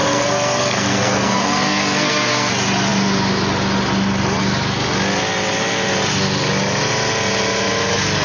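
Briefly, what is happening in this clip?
Stihl FS 56 RC two-stroke gas string trimmer running at high throttle while cutting grass. Its engine pitch repeatedly sags and climbs again as the throttle is eased and squeezed.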